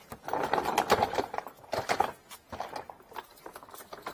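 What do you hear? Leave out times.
Hand truck loaded with a drain-cleaning machine and metal equipment cases being wheeled over tiled paving, its wheels and load rattling and clattering.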